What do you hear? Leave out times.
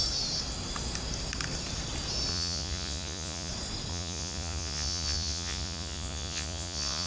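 Distant diesel-hauled passenger train passing, heard only as a low steady rumble.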